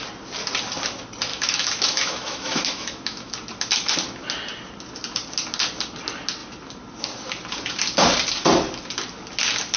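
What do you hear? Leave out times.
Crinkling and crackling of a box of vanilla wafers and its plastic wrapping being opened and rummaged, in quick irregular bursts.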